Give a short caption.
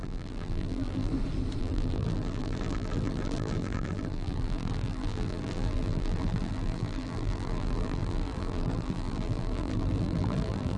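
Mountain bike ridden fast on a forest trail: wind buffeting the microphone over the steady rumble of knobby tyres on dirt and grass.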